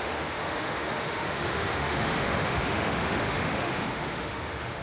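Ocean surf washing on the shore, with wind buffeting the microphone. It is a steady rushing noise that swells slightly around the middle.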